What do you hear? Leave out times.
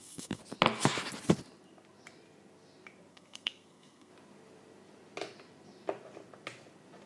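Handling noise from the recording iPad and a paint marker: scattered sharp clicks and knocks.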